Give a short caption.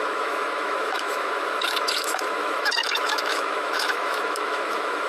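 Hands handling an e-bike motor controller's wiring harness: small plastic wire connectors clicking and wires rustling and scraping, a few sharp clicks and short crackly rustles over a steady background hum.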